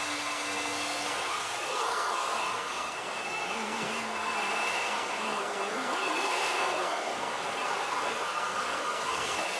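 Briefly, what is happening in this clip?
Hand-held hair dryer switched on and blowing steadily, with a faint high whine over the rush of air, aimed into a freezer to thaw an ice plug blocking its condensation drain.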